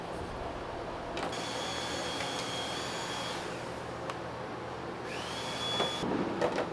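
A small high-speed electric motor runs twice with a high whine. The second time it spins up with a rising pitch, then cuts off, and a few light metallic clinks follow near the end.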